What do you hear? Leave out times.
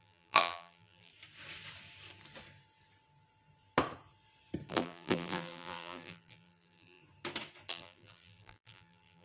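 A stainless-steel blender jar and spoon clinking and knocking as boiled apricots and their cooking water go into it, with a few sharp metal knocks and three stretches of liquid being poured in.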